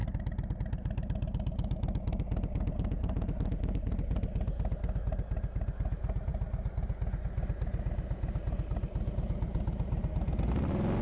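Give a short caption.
2016 Harley-Davidson Dyna Switchback's Twin Cam 103 V-twin idling steadily with an even, pulsing beat through its Screaming Eagle Nightstick 2-into-1 exhaust. It is running smoothly with no problems.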